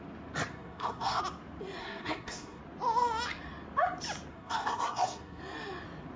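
Baby laughing in short bursts of giggles and squeals that rise and fall in pitch, the loudest about three and a half seconds in.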